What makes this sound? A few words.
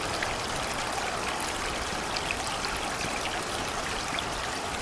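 creek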